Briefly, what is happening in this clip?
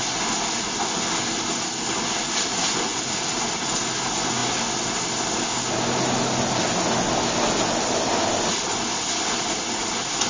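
Red snow crab processing machinery running: a conveyor and a large rotating drum give a steady, dense mechanical din with a constant high-pitched whine over it.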